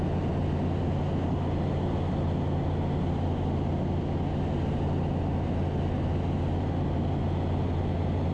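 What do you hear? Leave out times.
Light aircraft's piston engine and propeller droning steadily in cruise flight, a constant low drone that does not change in level.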